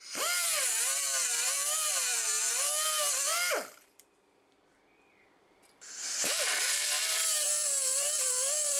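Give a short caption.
Pneumatic die grinder with a small wire wheel brush, run in four bursts of a high whine over air hiss.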